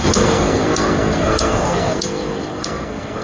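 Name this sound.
bird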